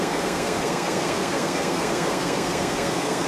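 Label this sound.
diesel engine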